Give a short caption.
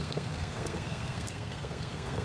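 Steady rain falling on a flooded gravel driveway and its standing water, a dense hiss with scattered drop ticks and a few short high chirps.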